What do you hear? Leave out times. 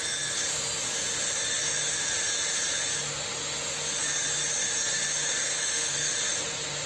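Steady power-tool noise: a hiss over a constant hum.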